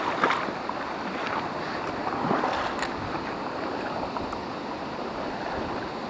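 Shallow river water rippling and burbling steadily, with a few faint clicks through it.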